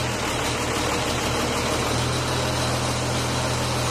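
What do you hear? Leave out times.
Engine driving the crane and clamshell grab hydraulics, running steadily, its note shifting several times as the hydraulics take load.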